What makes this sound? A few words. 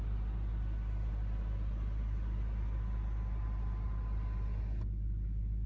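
sunroof motor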